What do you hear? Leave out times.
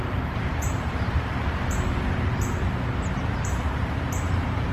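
Steady low hum and hiss of background noise.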